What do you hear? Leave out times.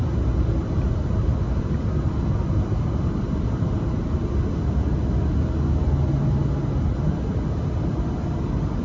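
A loud, steady low rumble with droning tones, recorded on a phone at night; the recorder takes it for strange noise coming from the sky.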